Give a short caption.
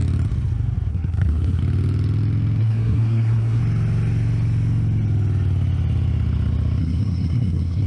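Large touring cruiser motorcycle running slowly in first gear through tight figure-eight turns. Its low engine note holds steady, with several brief dips in pitch that recover.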